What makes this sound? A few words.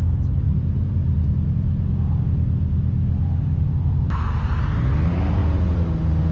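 car engine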